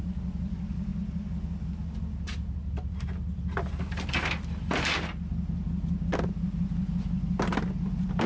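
An engine idling steadily, with a series of wooden knocks and clatters as wooden target-stand frames are handled and laid into a pickup truck bed; the loudest knock comes near the end.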